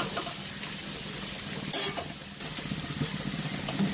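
Sautéed bitter gourd slices sizzling faintly in an aluminium pot as a spoon stirs them, with one sharp knock about two seconds in.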